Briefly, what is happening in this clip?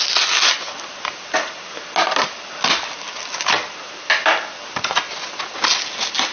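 Hard plastic blister pack being pried and peeled away from its cardboard backing card, crackling and crinkling in irregular sharp snaps.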